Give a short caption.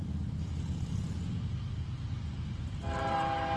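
Approaching CSX freight train's diesel locomotive horn sounding the grade-crossing signal: two long blasts, a short one and a final long one, each a chord of several steady tones. Under the horn.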